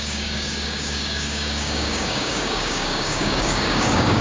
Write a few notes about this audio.
Cicada sounds, Bird sounds, Zoom H2n MS+XY